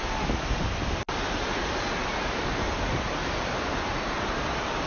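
Steady rush of falling water at Niagara Falls, cutting out for an instant about a second in.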